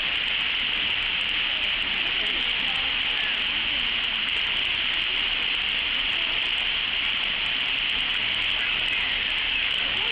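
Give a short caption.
Steady rushing hiss of a small fountain jet spraying into a pool, unchanging throughout, with indistinct voices of onlookers underneath.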